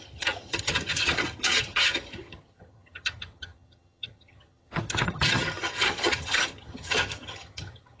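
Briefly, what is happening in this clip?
Hands in nitrile gloves handling parts inside a computer case: irregular clicks, taps and knocks of metal and plastic, with stretches of scraping and rustling.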